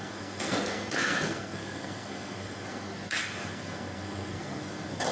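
Sharp clicks and knocks of the autoclave's rotary mains switch being turned by hand: a cluster about half a second in, one crisp click midway and another knock near the end, over a steady low hum.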